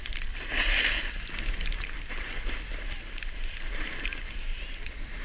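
Snowboard sliding and carving over groomed snow, a scraping hiss with crackly clicks that swells about half a second in, over a steady low rumble of wind on the microphone.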